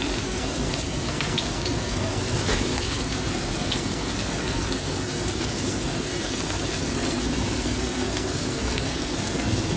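Chopped garlic and onion sizzling in hot oil in a wok: a steady frying hiss with scattered small pops.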